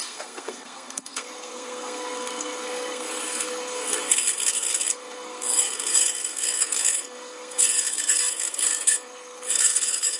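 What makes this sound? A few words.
drill press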